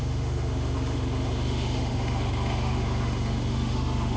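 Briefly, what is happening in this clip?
Supercharged GM 3800 Series II (L67) 3.8-litre V6, fitted with an Eaton M90 supercharger, idling steadily with its balance shaft removed.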